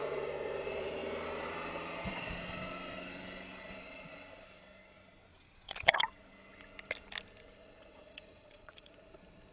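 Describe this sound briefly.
Muffled water sound through a camera's waterproof housing as it is dipped and held underwater.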